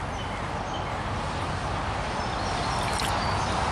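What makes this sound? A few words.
traffic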